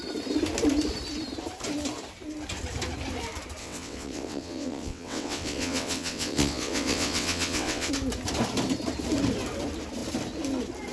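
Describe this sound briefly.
A flock of domestic pigeons cooing together in a loft, many overlapping low burbling coos without a break.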